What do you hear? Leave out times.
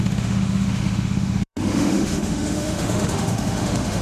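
Car engine and road noise heard from inside the cabin while driving slowly: a steady low drone.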